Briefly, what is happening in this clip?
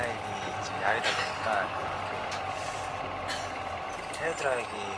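Double-decker bus running, heard from inside the cabin: a steady engine hum and road noise.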